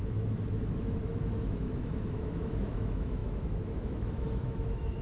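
Creek water rushing steadily over a shallow rocky riffle close by, a full, rumbling noise.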